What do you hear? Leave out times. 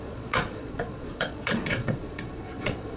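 Knife sawing down through a loaf cake topped with chocolate glaze and flaked almonds: soft, irregular clicks and crackles as the blade works through the glaze and almond flakes, with a few sharper ticks.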